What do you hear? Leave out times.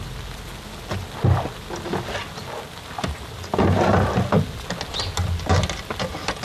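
Rain falling.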